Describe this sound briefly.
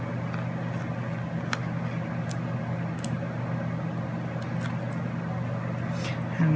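Scattered light clicks and rustles of cardstock being handled as foam adhesive dimensionals are peeled and pressed onto a card layer, over a steady low electrical hum.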